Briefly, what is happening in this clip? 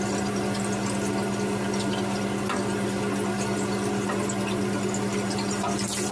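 Water splashing in a bathroom sink as hands scoop it up to rinse emulsified cleansing balm off the face, with a steady low hum underneath.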